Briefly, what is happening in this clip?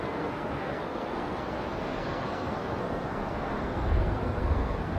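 Ocean surf breaking and washing up on a beach.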